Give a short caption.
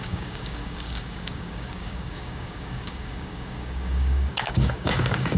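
Paper packaging being handled.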